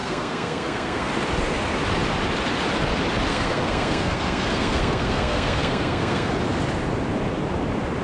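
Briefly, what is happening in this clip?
Whitewater rapids rushing and splashing around a kayak, heard up close from a boat-mounted action camera with water buffeting the microphone.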